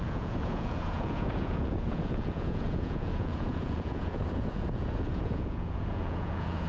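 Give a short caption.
Pickup truck driving along a paved road, its engine running steadily under loud wind buffeting the microphone.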